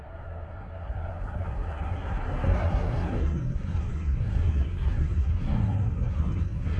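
Double-deck passenger train passing close by on an electrified line: a rumble that builds as it approaches, then a steady rush of wheels on rail with regular clacks about once a second as the bogies pass.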